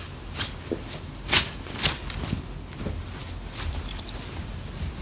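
Rustling and scuffing from a polyester football jersey being handled and spread out on a wooden floor: soft, irregular rustles with a few short scratchy bursts, the loudest about one and a half seconds in.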